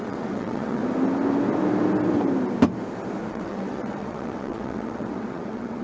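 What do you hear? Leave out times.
Car engine and road noise heard from inside the cabin while driving.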